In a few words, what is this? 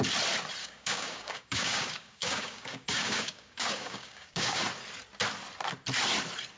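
concrete mixing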